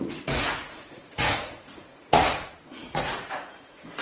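Rubber boots stamping into a heap of damp clay and earth being trodden to mix it, about six heavy steps roughly a second apart.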